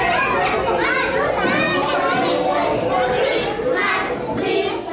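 A group of young children's voices all at once, chattering and calling out over each other.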